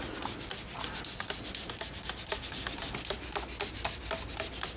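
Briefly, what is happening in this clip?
Trigger spray bottle being pumped rapidly, a quick even series of short spray hisses as rinseless wash solution is misted onto a car door panel.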